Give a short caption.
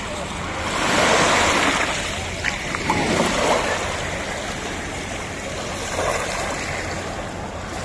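Small sea waves breaking and washing up a sandy, pebbly shore at the water's edge.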